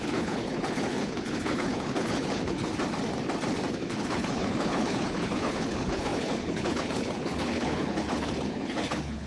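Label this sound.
passenger train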